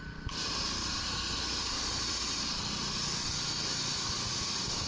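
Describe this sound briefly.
Small gasoline pressure washer engine running steadily.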